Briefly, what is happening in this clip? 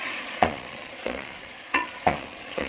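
Chicken pieces in spiced curry masala sizzling as they are fried and stirred in a metal pot.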